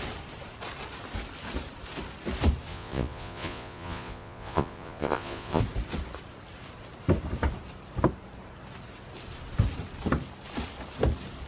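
Large plastic bags rustling and crinkling as bagged items, a tyre among them, are hauled out of a car trunk, with irregular knocks and thumps as they are set down and shifted.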